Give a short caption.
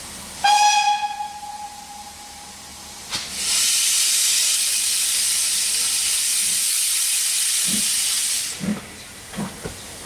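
BR Standard Class 4MT 2-6-4 tank locomotive No.80078 getting under way.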